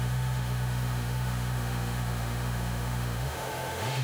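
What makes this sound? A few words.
motorcycle engine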